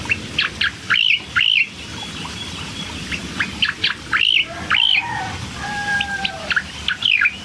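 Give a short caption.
Cucak koreng singing: rapid runs of short, sharp chirping notes, each sweeping down in pitch, broken by brief pauses, over a faint steady low hum.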